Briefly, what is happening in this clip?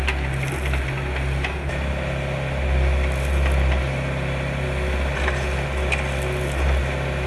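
Excavator diesel engine running steadily with a low drone, its loudness swelling and dipping as the machine works, with a few short knocks and clicks from the digging.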